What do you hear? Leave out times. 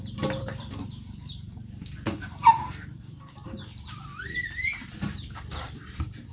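Yard ambience of chickens clucking and small birds chirping. Scattered knocks and scuffles come from a dog and a macaque play-wrestling on a tiled table.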